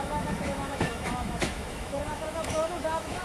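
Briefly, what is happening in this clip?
Passenger train coaches running along the track, heard from an open window: a steady rumble and rush with irregular sharp clacks from the wheels.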